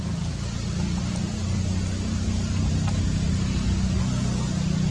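Low, steady engine rumble of a motor vehicle running nearby.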